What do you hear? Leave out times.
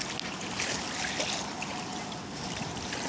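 Shallow river water sloshing and splashing at a rocky shoreline in irregular short bursts, with a few sharp ticks.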